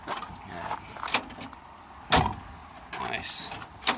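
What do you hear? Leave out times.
Doors of a 1959 Oldsmobile Super 88 being worked by hand.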